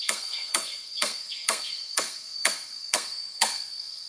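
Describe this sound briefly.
Steady high-pitched insect chirring.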